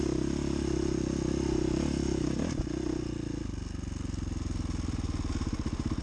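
Dirt bike engine running at steady revs, then dropping to a lumpy idle with a distinct pulsing beat about three and a half seconds in as the bike pulls up. A single sharp knock comes just before the revs drop.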